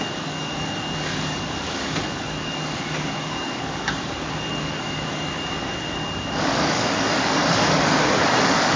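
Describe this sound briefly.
Whitney 3700-ATC CNC punch/plasma combination machine at work.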